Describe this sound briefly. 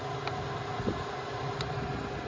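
Stirling engine running steadily together with its electric radiator cooling fan, a continuous mechanical hum with a held tone and a few light ticks.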